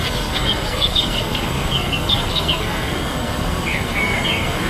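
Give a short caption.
Songbirds twittering in scattered bursts of quick chirps, over a steady low hum of distant town ambience.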